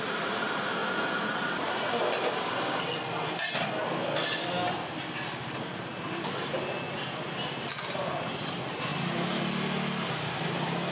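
Restaurant ambience: indistinct chatter with dishes, utensils and cutlery clinking and knocking every second or two.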